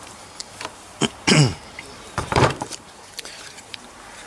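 A person clearing their throat and coughing, two short loud sounds a second or so apart, with faint clicks from small parts being handled.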